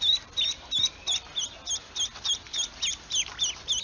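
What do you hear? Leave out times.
Pekin ducklings peeping.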